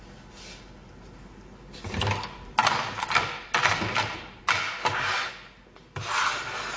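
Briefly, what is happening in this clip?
Stacked plastic food-container lids handled on a wooden table.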